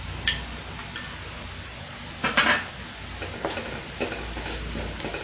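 A few sharp clinks and knocks of a spoon against a glass bowl as chilli powder is tipped out of it into a pan, the loudest about two seconds in. A faint sizzle of frying oil runs underneath.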